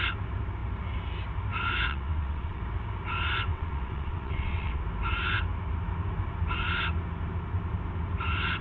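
Barn owl owlets giving their raspy, hissing begging calls, about nine short calls repeated every second or so, the food-begging of chicks in the nest. A steady low hum runs underneath.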